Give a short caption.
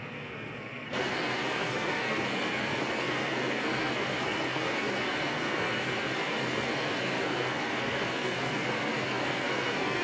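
Utility bucket truck's engine running steadily while its boom is raised to the power lines.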